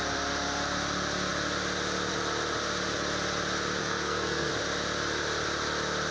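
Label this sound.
lawn mower engine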